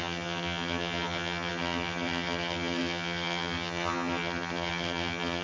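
Gypsum board PVC laminating machine running: a loud, steady mechanical rumble and clatter from its rollers and conveyor, with a constant high whine, and a short click about four seconds in.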